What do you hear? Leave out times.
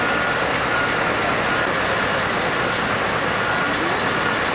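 Reversing alarm on heavy construction equipment beeping at a steady rate, all on one pitch, over a continuous din of heavy vehicle engines and voices.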